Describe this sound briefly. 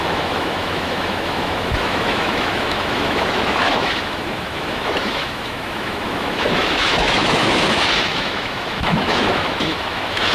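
Steady rush of a fast-flowing river.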